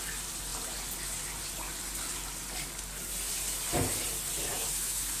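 Onion-tomato masala with boiled potatoes sizzling steadily in a hot steel kadhai as mashed boiled peas are tipped in, with a single metallic knock about three and a half seconds in.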